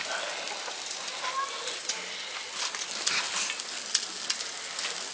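Pork skewers sizzling over hot coals: a steady hiss broken by scattered sharp crackles and pops.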